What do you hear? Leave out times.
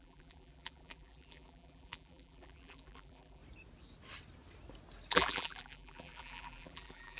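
Water splashing and sloshing in a plastic bucket as a caught fish is handled in it.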